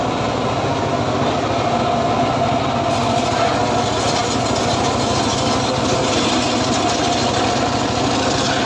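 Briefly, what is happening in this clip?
Homemade circular saw running and ripping a hard, dry acacia log lengthwise, the blade's whine wavering under load as the wood is pushed through.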